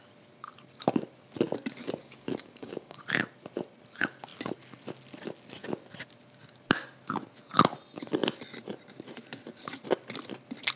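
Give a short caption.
Close-miked biting and crunchy chewing of a firm white food: a steady run of crisp crunches.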